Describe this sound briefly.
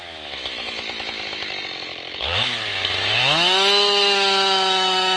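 Two-stroke chainsaw bucking logs.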